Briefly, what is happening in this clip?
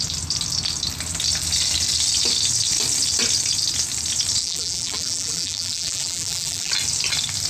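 Garlic cloves sizzling steadily in hot cooking oil in a wok, with onion later added to the frying.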